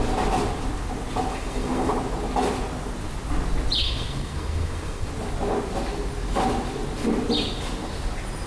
Mannheim, Deutschland - Schwalben Srasse Müllabfuhr Fahrrad
morning street sounds neckarstadt west july
Mannheim, Germany, 22 July 2016